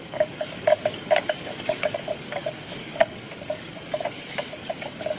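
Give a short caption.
Water buffalo grazing, tearing off mouthfuls of wet grass.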